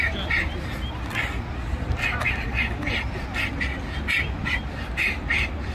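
Ducks quacking: short calls coming in quick runs of two or three, over a steady low rumble.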